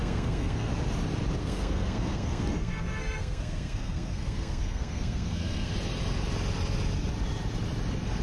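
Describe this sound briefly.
Road traffic heard from a moving vehicle: a steady low rumble of engines and road noise.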